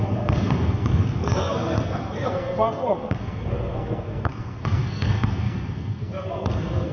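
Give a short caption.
A basketball bouncing repeatedly on an indoor gym's hard court floor during play, with players' voices calling out over it.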